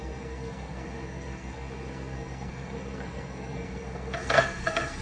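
A steady low mechanical hum, with a short burst of sharp clicks and rattles about four seconds in.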